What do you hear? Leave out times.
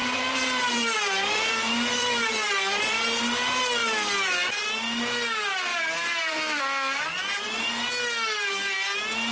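Handheld electric power tool cutting into the wood of a boat rudder to taper its edge.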